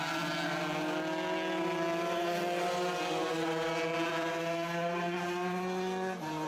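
125cc racing motorcycle engine revving hard, its pitch climbing steadily for several seconds, then dropping sharply near the end and climbing again as the rider shifts up a gear.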